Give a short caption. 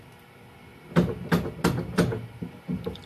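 A run of sharp clicks and knocks close by.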